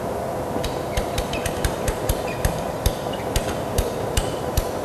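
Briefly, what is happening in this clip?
Handheld ratchet plastic pipe cutter biting through a PP-R water pipe.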